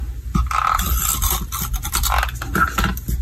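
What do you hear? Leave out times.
Dry-adhesive tape runner drawn along a cardstock strip in several short scratchy strokes, laying down adhesive, with paper handling in between.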